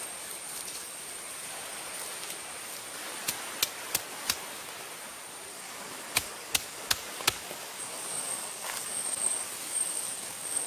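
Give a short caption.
Wooden knocks from a stick being worked into a stick shelter frame: two quick sets of four sharp knocks, over a steady hiss with a high thin whine.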